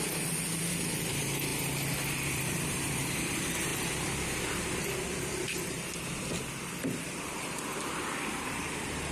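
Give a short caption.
Vehicle engine noise.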